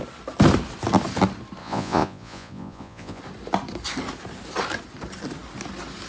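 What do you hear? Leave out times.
Cardboard shoe box being handled and its lid lifted off: scattered knocks and scrapes.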